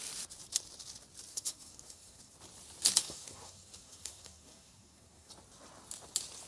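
Rustling through dry leaf litter and brush, with scattered sharp snaps and cracks, the loudest about two and a half seconds in.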